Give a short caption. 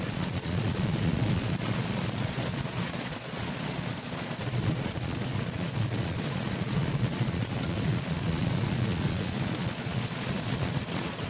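Steady rain falling, with low rolling thunder swelling beneath it at times.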